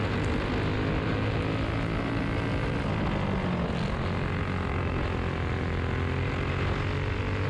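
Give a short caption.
Onboard sound of a racing kart's small single-cylinder four-stroke engine running hard on a dirt oval.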